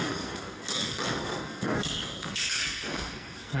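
Squash ball rally: a hard rubber squash ball struck by rackets and hitting the court walls, with sharp knocks about a second apart.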